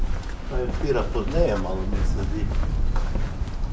Koper, city streets - walking through stony streets
grey and cold spring monday, walking the streets ... passers-by wearing audible clothing